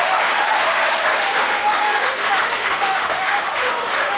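Audience applauding after a speaker's line, the clapping slowly dying down toward the end.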